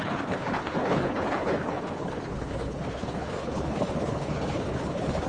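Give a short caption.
Sugar beet rescreener running: the machinery, its conveyors and vibrating shaker make a steady mechanical din.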